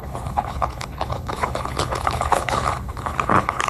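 Soft rustling and crinkling of a small leather jewellery pouch being handled and squeezed in the hands, with a louder cluster of crackles about three and a half seconds in.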